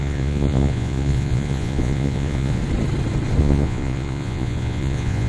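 A vehicle engine running steadily while driving, a low constant hum under road and wind noise.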